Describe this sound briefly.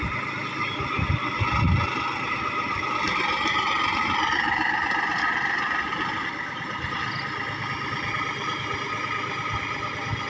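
A small farm tractor's engine running steadily at working speed.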